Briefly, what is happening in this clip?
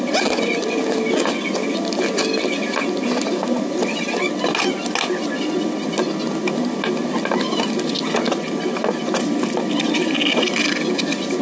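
Scattered light crinkling, taps and clicks from hands handling a foil-lined cardboard box and fitting a lamp socket inside it.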